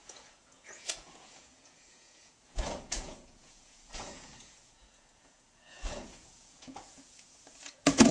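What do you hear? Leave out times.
Wet mouth sounds, scattered sparse clicks and lip smacks, from someone licking chocolate off his lips.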